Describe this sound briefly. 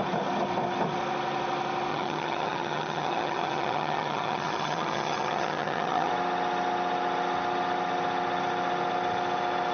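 Common-rail diesel engine running on a test stand, revved up from about 1400 to 1800 rpm.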